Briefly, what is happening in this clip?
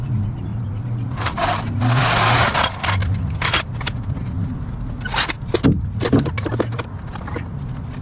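Handling noises of work under a truck: wooden boards set down on the ground, a steel floor jack put in place, and metal tools clinking. It comes as an irregular string of knocks, clinks and scrapes.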